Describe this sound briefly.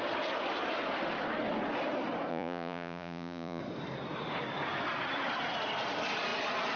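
BAE Hawk T1 jets of the Red Arrows passing low.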